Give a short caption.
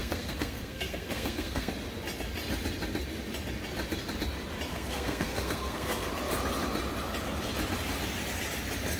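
Heavily loaded freight cars (tank cars and covered hoppers) rolling past, a steady rumble with wheels clacking over the rail joints.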